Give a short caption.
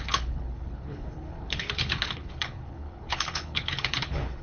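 Typing on a computer keyboard.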